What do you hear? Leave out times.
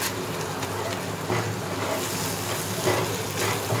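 Scrambled eggs frying in oil in a pan, with a metal slotted spatula stirring and scraping nonstop, making scattered light clicks over a steady low hum.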